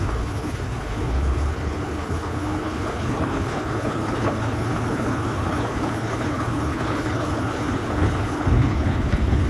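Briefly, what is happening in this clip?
Hino dump truck's diesel engine running steadily while its hydraulic hoist tips the loaded bed.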